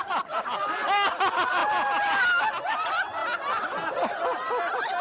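A crowd of men, women and children laughing together, many voices overlapping.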